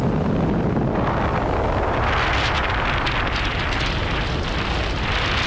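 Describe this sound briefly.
Speedboat running at speed: a steady rush of wind on the microphone with water noise.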